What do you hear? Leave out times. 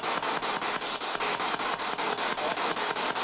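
Spirit box radio sweeping rapidly through stations: a steady hiss of static chopped into quick, evenly spaced pulses.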